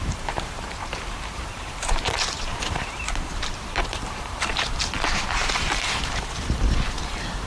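Hand pruning shears snipping through hellebore leaf stems: a string of irregular sharp snips, several seconds apart at first and closer together later, with leaves rustling between them.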